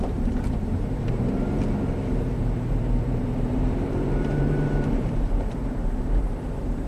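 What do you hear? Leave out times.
A Chevy Traverse's 3.6-litre direct-injection V6 pulling under load up a hill, heard inside the cabin over road noise, its pitch rising and falling, with an occasional rattle. The engine is setting misfire codes and a bank-one intake cam timing (P0011) code.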